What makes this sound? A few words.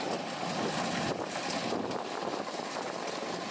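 combine harvester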